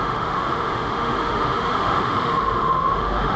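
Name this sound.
motorcycle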